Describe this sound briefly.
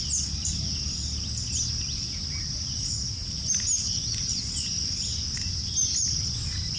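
A steady high-pitched insect drone runs throughout.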